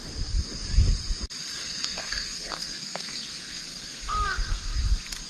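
Outdoor ambience: a steady high-pitched chorus of insects, with a few short, curving bird chirps and some low rumble on the microphone.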